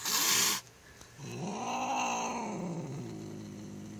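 A long-haired white cat hisses once, then gives a long drawn-out growl that rises and falls in pitch and trails off into a lower steady growl, a defensive warning.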